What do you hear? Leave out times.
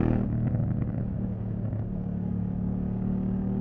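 KTM 790 Duke's parallel-twin engine under way at road speed. It accelerates hard in louder bursts.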